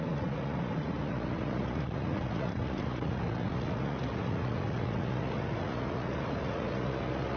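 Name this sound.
vehicle engine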